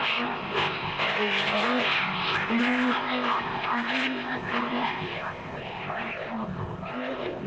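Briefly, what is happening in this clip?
Several off-road racing buggy engines revving hard, their pitch climbing and dropping again and again as they accelerate and lift off on the dirt track, the different engines overlapping.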